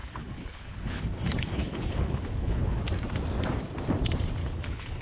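Downhill mountain bike descent on a rough dirt trail: wind rushing on the camera's microphone over the tyres' rumble, with many sharp rattles and clicks from the bike as it bounces over the ground.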